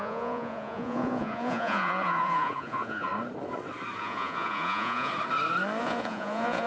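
A drift car sliding sideways past, its tyres squealing loudly from about one and a half seconds in until about five and a half seconds in. Its engine revs up and down throughout, with quick rising revs near the end.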